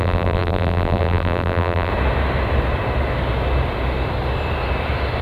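Boeing 787-10's jet engines heard from the ground as the airliner climbs away after takeoff: a steady low rumble with a thinner hiss above it.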